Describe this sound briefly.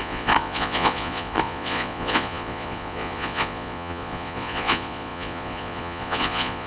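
Plastic-bottle crawl tube crinkling and rattling as a ferret scrabbles through it.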